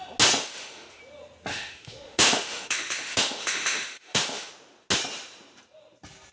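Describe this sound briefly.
A pistol fired in a string of about a dozen single shots at an uneven pace, some in quick pairs, each with a short echoing tail.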